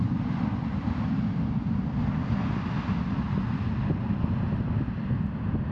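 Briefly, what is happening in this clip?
A Boeing 777-300ER's GE90 jet engines make a rushing roar as the airliner rolls out on the runway after touchdown.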